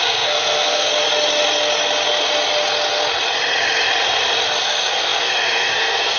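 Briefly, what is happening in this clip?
CNC router spindle with a fine engraving bit cutting grooves into a wooden sheet: a steady high machine whine over a hiss of cutting, with a thin tone that drops in and out.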